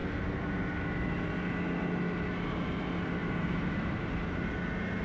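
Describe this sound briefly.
Snowmobile engine running under way on a groomed trail.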